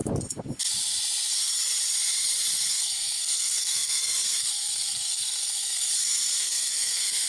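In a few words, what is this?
belt grinder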